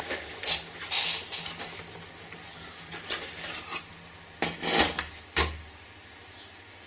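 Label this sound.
tissue rubbing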